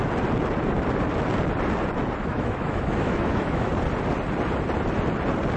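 Wind buffeting the microphone of a camera on a moving motorcycle: a loud, steady rush with no letup.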